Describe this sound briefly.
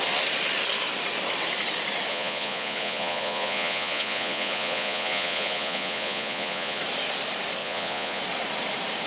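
A group of vintage mopeds with their small engines running together at idle, making a steady, continuous din.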